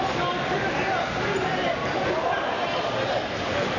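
Overlapping, indistinct voices of many people talking and calling out at once in a large hall, with no single clear speaker.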